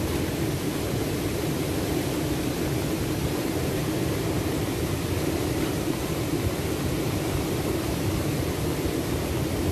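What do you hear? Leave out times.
Floodwater rushing down a swollen river: a loud, steady, deep rush of water.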